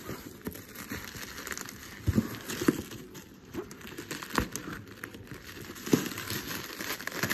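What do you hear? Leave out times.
Plastic bubble wrap crinkling and rustling as it is cut with scissors and pulled off a cardboard box, with many small sharp clicks.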